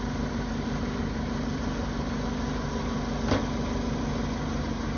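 Van engine idling with a steady hum, with a single sharp knock about three and a half seconds in.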